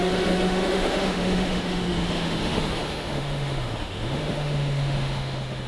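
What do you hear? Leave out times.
Triumph Street Triple 675R's inline three-cylinder engine through an Akrapovic exhaust, heard from the rider's seat with wind noise.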